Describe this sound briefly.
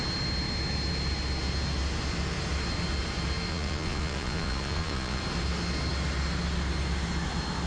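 Loud, steady din of machinery in a bulk carrier's engine room: a deep hum under a wide wash of noise.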